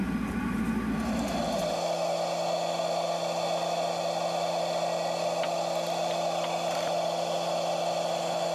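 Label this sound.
lathe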